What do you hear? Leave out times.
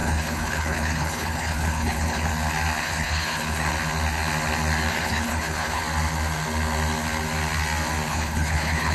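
X1400 industrial multirotor drone hovering, its propellers giving a steady, loud drone made of many layered pitched tones.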